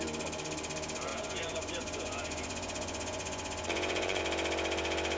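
Hydraulic press pump and motor running with a steady hum as the ram squeezes a wet sponge, the tone shifting and getting fuller about four seconds in as the press works harder.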